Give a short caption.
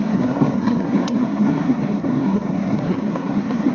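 Steady engine and road noise of a moving vehicle, heard from on board.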